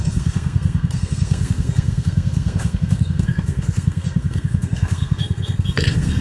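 Small single-cylinder motor scooter engine idling with a rapid, even low putter. A sharp click comes about six seconds in.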